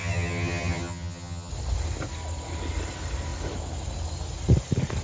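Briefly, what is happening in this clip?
Rural outdoor ambience.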